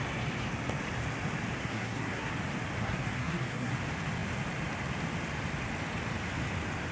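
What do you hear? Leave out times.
Wind blowing across the microphone.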